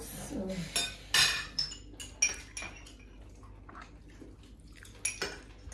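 Table knives and cutlery clinking and scraping against ceramic plates and bowls as butter is spread, a scattering of sharp clinks, the loudest about one and a half seconds in and another just after five seconds.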